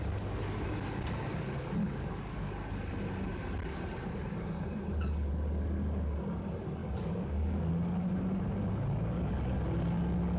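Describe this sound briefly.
Orion VII transit bus's Detroit Diesel engine running under way, heard from inside the cabin near the rear: a heavy low rumble that changes in steps.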